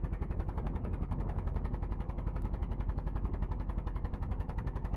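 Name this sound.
boat engine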